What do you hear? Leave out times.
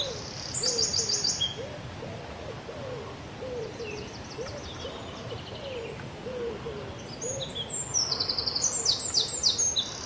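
Outdoor birdsong.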